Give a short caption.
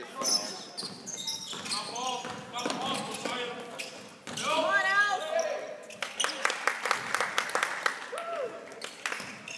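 A basketball bouncing repeatedly on a hardwood gym floor during play, mixed with indistinct voices of players and spectators.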